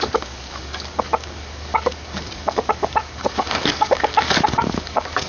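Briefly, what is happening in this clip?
Chickens clucking.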